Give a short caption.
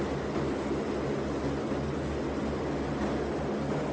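C-130J Super Hercules turboprop engines and six-bladed propellers running on the ground: a loud, steady drone.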